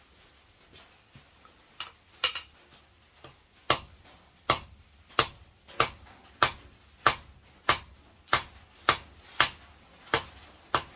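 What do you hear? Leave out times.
Hand hammer striking hot steel held in tongs on an anvil, sharp ringing blows.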